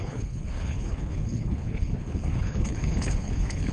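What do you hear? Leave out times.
Wind buffeting an action camera's microphone over the rumble of a Conway WME mountain bike's tyres on a rough downhill trail.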